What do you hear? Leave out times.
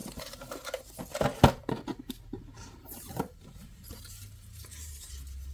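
Hand-handling noises of crafting: scattered light taps, rustles and scrapes as satin ribbon is pulled from its spool and laid across a cardboard box.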